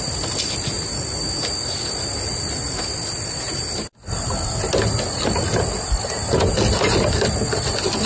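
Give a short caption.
Insects droning steadily in a high pitch, with scattered knocks, clatters and scrapes of bamboo poles being handled and worked with a knife.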